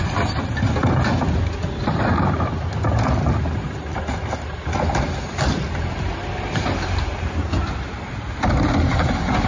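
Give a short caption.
CNG-powered McNeilus rear-loader garbage truck at work.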